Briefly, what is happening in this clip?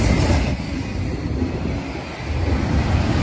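Freight train of autorack cars rolling past close by.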